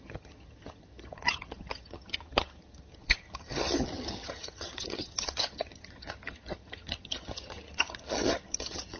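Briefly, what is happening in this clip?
Large whole prawns being peeled by hand and eaten close to a clip-on microphone: shells crackling and snapping in the fingers, with crunchy chewing. Dense small clicks run throughout, broken by a handful of louder crunches.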